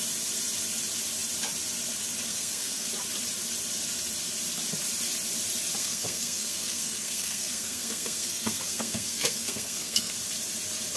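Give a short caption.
Meat sizzling as it is stir-fried in a nonstick frying pan over a gas flame, with a steady hiss and a spatula clicking against the pan a few times.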